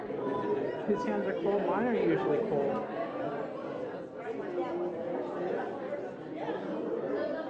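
Many people talking at once as a congregation mingles and greets one another, a steady babble of overlapping voices in a large hall.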